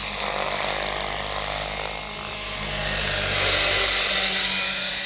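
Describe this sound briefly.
Large electric-powered Vario SA-341/342 Gazelle scale model helicopter in flight.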